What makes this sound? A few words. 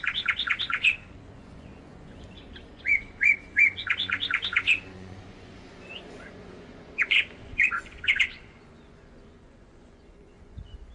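bird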